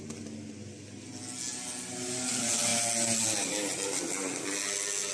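Racing motorcycles passing at speed on the circuit, their engine notes high and gliding up and down in pitch, loudest about three seconds in.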